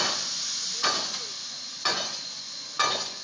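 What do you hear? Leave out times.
Sierra Railway No. 3 steam locomotive moving slowly into the roundhouse: a steady hiss of steam.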